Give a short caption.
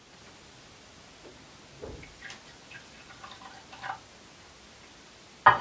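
Small clinks and taps of ceramic teaware on a wooden tea tray.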